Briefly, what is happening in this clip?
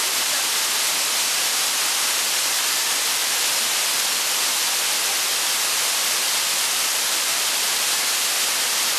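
Waterfall pouring onto rock: a loud, steady rush of falling water that does not change, brightest in the hiss range.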